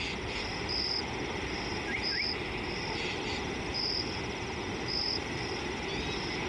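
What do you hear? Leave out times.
Chorus of calling insects in the bush.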